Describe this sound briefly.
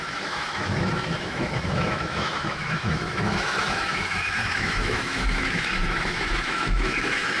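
Model railway train running on the layout track.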